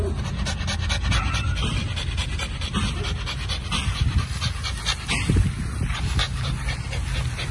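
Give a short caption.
American bully puppy panting, with a few scattered clicks and knocks.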